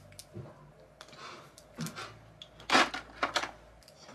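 Small objects being handled: a string of short clicks and brief rustles, with the loudest clack about three seconds in.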